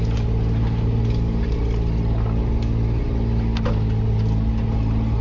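Off-road 4x4's engine running steadily at low revs, heard from inside the cabin, with branches scraping and ticking against the windscreen and bodywork a few times.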